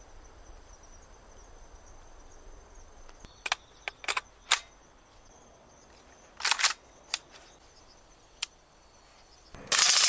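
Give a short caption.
Type 89 rifle firing: a few scattered single shots.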